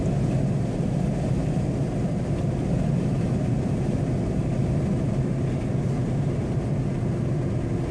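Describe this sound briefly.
Steady low drone of a car's engine and tyres heard inside the cabin while driving on a highway.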